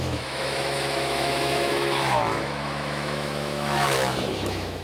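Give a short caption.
Polaris RZR Pro XP's twin-cylinder engine through an MBRP stainless slip-on active exhaust.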